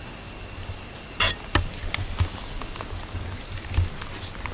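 A cat purring low, close to the microphone, with scattered rustles and sharp clicks of movement. The loudest rustles come about one and a half seconds in and again near the end.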